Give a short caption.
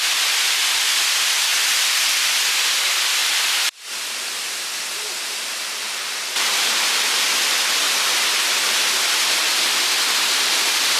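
Waterfall and rocky stream rushing: a steady hiss of falling water.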